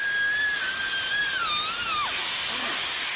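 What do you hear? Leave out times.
Hammer blows on metal, ringing sharply in quick runs of four or five strikes over a steady mechanical hum.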